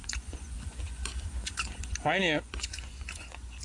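Close-up chewing of crunchy golden apple snail salad: many sharp crunching clicks scattered through, over a steady low rumble.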